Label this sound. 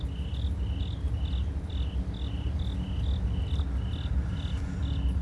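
cricket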